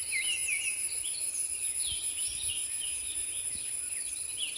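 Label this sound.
birds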